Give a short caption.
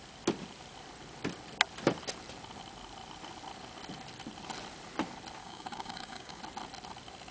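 Handling noise from a handheld camera: scattered light clicks and knocks.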